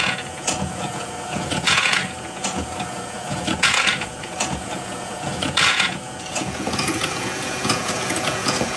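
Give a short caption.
A Lego Great Ball Contraption module running.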